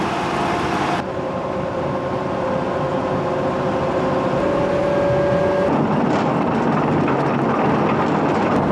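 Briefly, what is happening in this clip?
1991 Holmer KRBS self-propelled sugar beet harvester at work: its 14.6-litre Mercedes-Benz V8 engine and drives running with a steady mechanical whine, and beet clattering through the machine.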